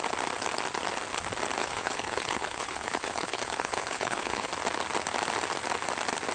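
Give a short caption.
Steady rain with dense, close drops pattering on an umbrella held just overhead.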